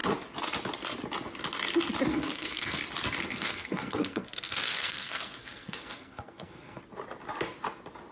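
Shiny plastic wrapper of a Panini Playbook football-card hanger pack crinkling as it is opened and handled, loudest about four seconds in.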